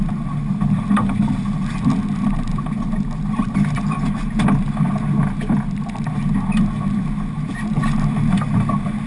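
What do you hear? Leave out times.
A fishing boat's engine running with a steady low hum, under water washing against the hull, with scattered light knocks and clicks.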